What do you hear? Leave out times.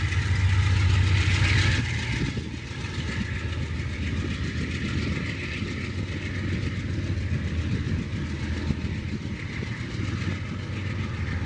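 Amtrak GE P42DC diesel locomotive working under throttle as it pulls a passenger train away.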